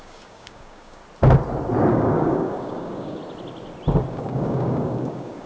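Two heavy booms about two and a half seconds apart, each sharp at the start and followed by a long rolling echo that dies away over a couple of seconds; a third boom begins at the very end.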